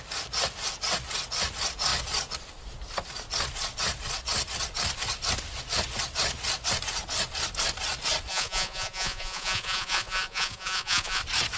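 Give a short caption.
Handmade saw cutting through dry wooden logs in fast, even back-and-forth strokes.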